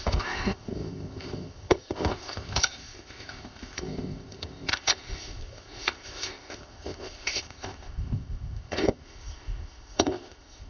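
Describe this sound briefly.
Hand tools and metal parts clinking and knocking as hands work in a car's engine bay, with rubbing and handling noise and a steady low rumble underneath.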